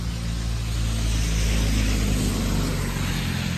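A light truck drives past on a wet road: a low engine drone and tyre hiss that swell to a peak about halfway through, then ease as it moves away.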